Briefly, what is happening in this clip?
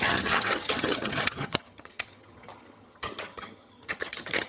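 Plastic bag of flour crinkling and rustling as it is handled and tipped to pour flour into a glass storage jar.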